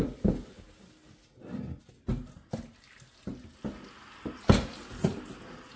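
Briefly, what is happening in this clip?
Water running from a tap into a sink, with repeated knocks and clatter of things being handled.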